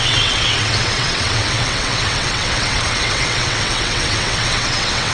種瓜坑, 埔里鎮桃米里, Nantou County - Stream and Birds
Bird sounds, in the woods, Stream sound